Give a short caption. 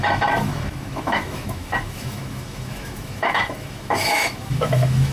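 A small brush scrubbing the wet, grimy metal housing parts of an old electric chainsaw, in short irregular strokes with light clinks of metal against the tile.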